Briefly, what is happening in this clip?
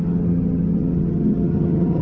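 Honda Civic Si's 2.4-litre four-cylinder running through an aftermarket Invidia N1 cat-back with a Magnaflow mid-pipe, heard from inside the cabin while driving. The exhaust note holds steady at cruise and rises and falls several times with the throttle.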